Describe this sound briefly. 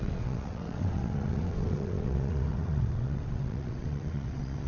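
City bus engines running close by.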